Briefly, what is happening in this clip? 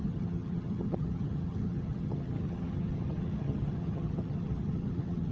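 Passenger train running.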